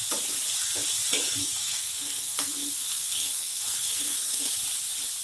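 Boiled green peas frying in oil with onion and garlic in a pan, sizzling steadily, while a metal spatula scrapes through and presses them, about two strokes a second.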